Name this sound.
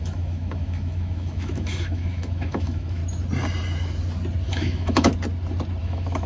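ratchet wrench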